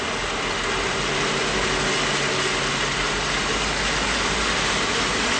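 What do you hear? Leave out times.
Jeep Wrangler driving through water over a flooded road, heard from inside the cab: the engine runs under a steady rush of water spray from the tyres.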